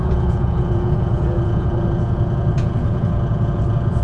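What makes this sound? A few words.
bus engine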